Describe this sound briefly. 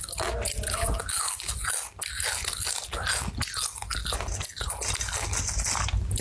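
Chewing and crunching crispy fried grasshoppers close to the microphone: a steady run of irregular crackly crunches.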